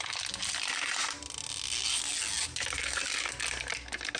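A thin plastic wrapper being peeled and torn off a plastic capsule ball, crinkling and crackling, with a brief lull about one and a half seconds in.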